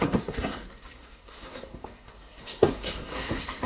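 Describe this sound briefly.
Small cardboard boxes being handled, stacked and packed into a carton on the floor: irregular knocks, taps and scrapes of cardboard.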